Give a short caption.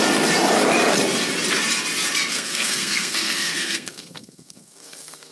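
Garden hose spray nozzle jetting water onto a bare steel truck frame, a steady spattering hiss as the degreaser is rinsed off.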